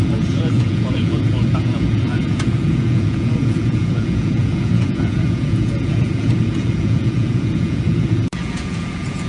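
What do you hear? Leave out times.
Airliner cabin noise heard from a window seat: the steady low rumble of the jet engines and airflow.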